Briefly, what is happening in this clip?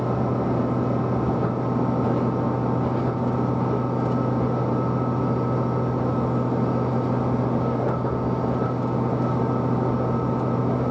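Tsugaru Railway diesel railcar running at speed, heard from inside the cabin: a steady engine drone with a constant hum and rail running noise.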